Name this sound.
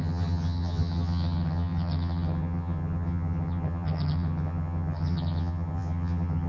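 birds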